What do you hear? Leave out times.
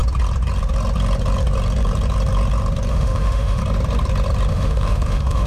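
Cessna 182B's six-cylinder Continental O-470 engine and propeller running at low power during the landing rollout and taxi, over a steady low rumble.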